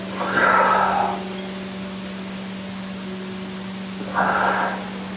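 A woman breathing out audibly twice as she works through back-extension lifts, about half a second in and again about four seconds in, each breath lasting under a second.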